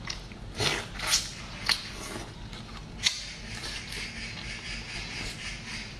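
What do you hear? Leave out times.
Cooked crayfish shells cracking and crackling as they are twisted apart and peeled by hand, with chewing: many sharp clicks at irregular intervals.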